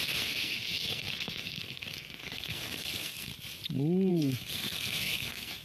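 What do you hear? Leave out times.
Footsteps and rustling through dry fallen leaves and twigs.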